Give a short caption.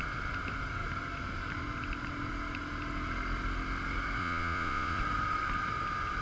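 BMW R1150GS Adventure's boxer twin running at a steady road cruise, its drone drifting gently up and down in pitch with the throttle, under a constant rush of wind over the microphone.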